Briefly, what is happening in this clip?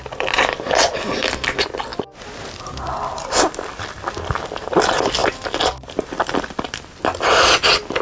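Close-miked crunching and chewing of sauce-glazed spicy fried chicken: repeated crisp bites into the fried coating.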